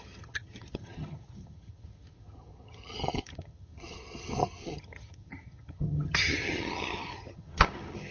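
Soft rustling and handling noises, with a few small knocks and clicks and a sharp click near the end, over a low steady hum. A hand from under a blanket is taking a paper cup away and setting it back beside a Bop It toy on the carpet.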